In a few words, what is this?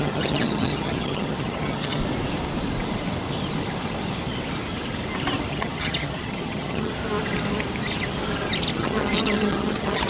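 insect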